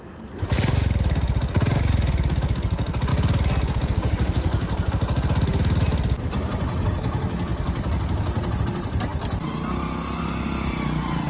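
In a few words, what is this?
motorcycle engine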